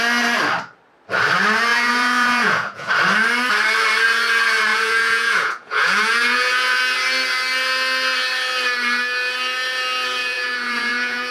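Electric grinder-blender motor of a NIMA 2-in-1 juicer-grinder chopping sliced onion with a little water in its upper jar into paste. It runs in short pulses that spin up and wind down, three times, then runs steadily from about six seconds in.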